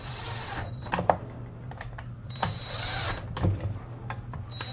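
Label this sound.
cordless drill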